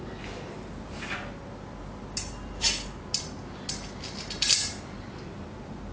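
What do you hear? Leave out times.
Steel angle brackets and a hex key clinking and knocking against a steel CNC router leg frame as the brackets are fitted and bolted on: scattered sharp metallic clicks.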